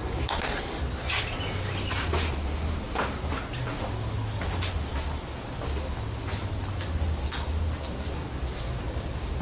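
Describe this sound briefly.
A continuous high-pitched insect trill, typical of crickets.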